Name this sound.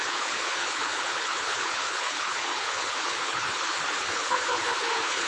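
rushing noise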